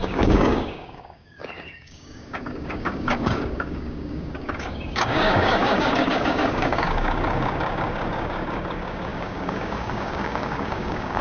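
A semi truck's diesel engine starts about five seconds in and settles into a steady run, after a heavy thump about half a second in and some clicks and knocks from the cab.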